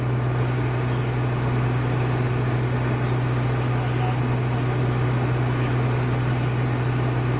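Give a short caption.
An engine running steadily at constant speed: a loud, unchanging low hum with overtones.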